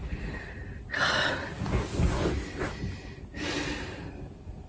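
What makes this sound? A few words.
breathing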